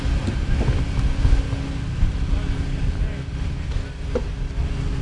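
Wind rumbling on the microphone over a steady low motor hum.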